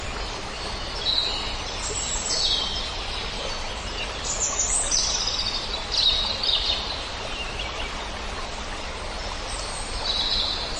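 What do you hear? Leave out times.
Small birds chirping and calling on and off over a steady background hiss.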